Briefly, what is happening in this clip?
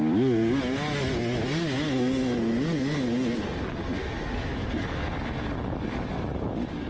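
Dirt bike engine heard up close from the rider's helmet, revving up and down over and over, its pitch rising and falling quickly as the throttle is worked.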